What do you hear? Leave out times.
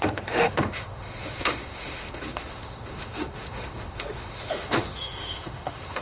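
A rubber radiator hose and its spring hose clamp being handled and worked loose with hose clamp pliers: scattered clicks and knocks.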